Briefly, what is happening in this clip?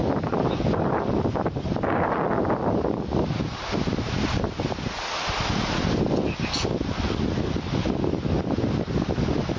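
Wind buffeting the microphone: a loud, rushing rumble that swells and eases in uneven gusts.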